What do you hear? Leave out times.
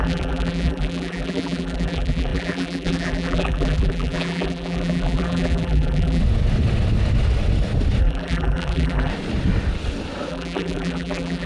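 Wind buffeting the microphone of a camera riding along on a mountain bike, with scattered clicks and rattles from the bike over a rough trail.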